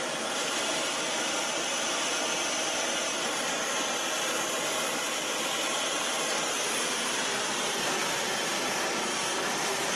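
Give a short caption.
Gas blowtorch burning steadily with a loud, even rushing noise as it heats steel parts in a metal can for heat blueing.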